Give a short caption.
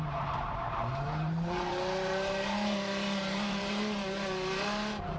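Drift car's engine heard from inside the cabin, its pitch rising and falling several times as the throttle is worked through a slide, with tire squeal as the car goes sideways.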